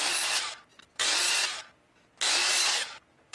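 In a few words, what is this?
power saw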